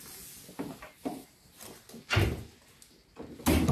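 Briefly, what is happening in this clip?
Hotel room door being opened and handled.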